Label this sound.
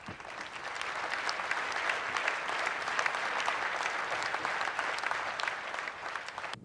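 applause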